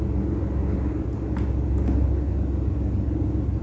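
Steady low rumble of background noise with a faint hum, plus two faint ticks about halfway through.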